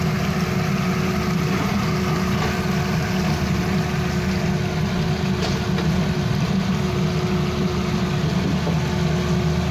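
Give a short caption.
Tata Hitachi ZAXIS hydraulic excavator's diesel engine running steadily as the machine digs and swings.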